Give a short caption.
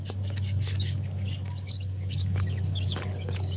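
Baby chicks peeping with chickens clucking, many short clicks among them, over a steady low hum.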